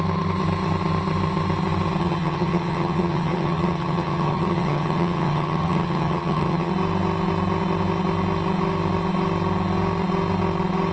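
Quadcopter drone's electric motors and propellers humming steadily, heard from the drone's own onboard camera, with a slow wavering beat between the rotors.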